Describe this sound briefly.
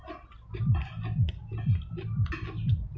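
A man chewing a mouthful of steamed bun with fried onion and egg close to the microphone.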